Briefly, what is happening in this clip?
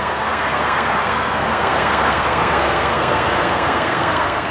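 The four Rolls-Royce Trent 970 turbofans of an Airbus A380-841 at takeoff thrust during the takeoff roll.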